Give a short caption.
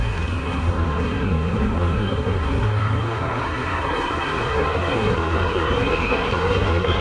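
A 12 kW electric hub motor whining as the e-bike accelerates, the whine rising steadily in pitch, over wind and tyre rumble.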